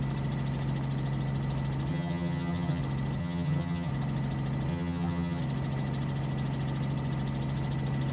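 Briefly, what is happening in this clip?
Small aircraft's engine heard from inside the cabin in steady cruise flight: a loud, even drone with a strong low hum that does not change.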